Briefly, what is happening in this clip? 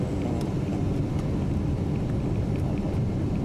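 Boeing 777-200 cabin noise heard from a window seat: the steady rumble of the jet engines and the aircraft rolling on the ground.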